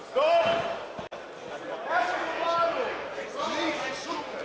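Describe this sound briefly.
Indistinct shouting voices from ringside at a kickboxing bout, a few separate calls echoing in a hall.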